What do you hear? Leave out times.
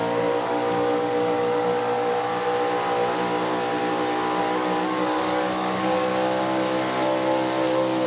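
Small-block V8 engine of a 4x4 pulling truck revving up hard as the truck launches with a 40,000-pound weight sled.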